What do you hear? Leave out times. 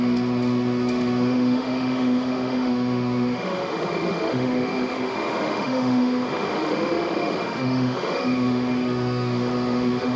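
Kirby upright vacuum's direct-air motor and fan running loud while pushed back and forth over carpet: a steady hum with a high whine.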